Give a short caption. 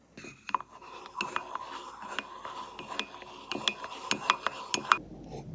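A wooden stir stick clinking and scraping against the inside of a ceramic mug while stirring coffee.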